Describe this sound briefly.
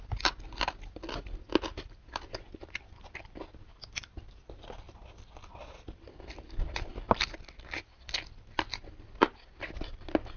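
Close-miked chewing and crunching with many sharp wet mouth clicks, from eating rice with spicy squid and fried salted sepat (gourami) fish by hand.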